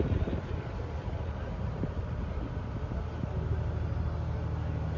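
Engine of the tour boat underway, a steady low drone that grows a little stronger about three and a half seconds in.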